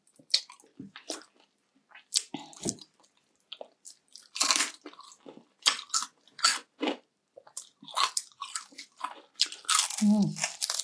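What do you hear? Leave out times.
Crunchy food being bitten and chewed close to the microphone: irregular loud crunches and crackles with wet chewing between them.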